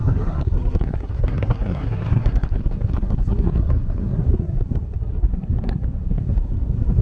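Motorcycle running at road speed, its engine mixed with heavy wind buffeting on the microphone, a steady loud low rumble.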